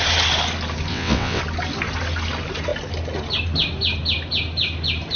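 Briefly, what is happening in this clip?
A cleaver knocking on a wet wooden chopping board.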